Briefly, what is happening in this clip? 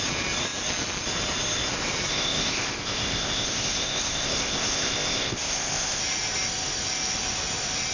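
Milling machine running with an end mill cutting yellow-metal bearing blocks held in a machine vise: a steady cutting hiss with a high whine. Before it starts there are a few small clicks of the blocks being handled in a bench vise. The sound changes abruptly a few times where the footage is cut.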